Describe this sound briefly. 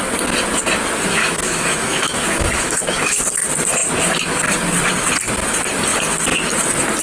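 Close-miked eating sounds of a person chewing fried fish eaten by hand: a dense, irregular run of small wet clicks and smacks.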